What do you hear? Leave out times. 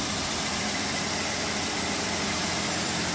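1989 Mitsubishi Pajero's 3.0-litre V6 idling steadily on new stainless steel extractors, with no exhaust leak: the cracked, warped stock manifold that was leaking has been replaced.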